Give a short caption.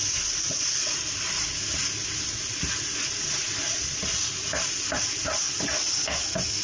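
Raw ground pork sizzling in a hot frying pan while a wooden spatula breaks it up and stirs it.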